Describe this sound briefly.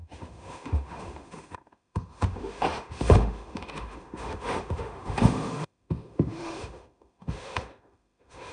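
A cardboard shipping box being cut open with scissors and unpacked: irregular knocks and thunks as the box and its contents are handled, with rustling and scraping in between.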